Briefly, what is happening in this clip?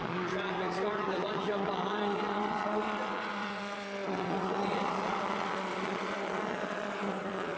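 A pack of four-cylinder pro-stock race cars racing around a short oval, many engines running at high revs together.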